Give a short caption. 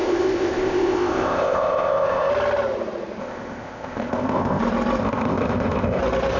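Heavy diesel engines of off-road trial trucks revving as they crawl over a steep muddy slope, the note rising and falling again and again.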